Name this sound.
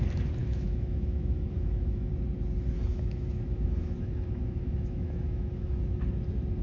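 horse hooves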